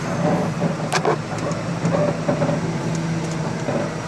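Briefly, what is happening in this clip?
Loaded concrete mixer truck's diesel engine running steadily, with a faint high whine that rises and falls.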